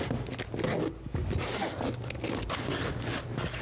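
Packing tape being peeled and torn off a cardboard box, then the box flaps pulled open: irregular tearing, scraping and crinkling of tape and cardboard.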